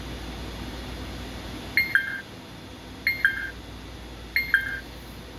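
FlySky Noble NB4 transmitter giving three short two-note beeps, each stepping down in pitch, about a second and a half apart: the key tones of its touchscreen buttons being pressed as the menus are confirmed and exited.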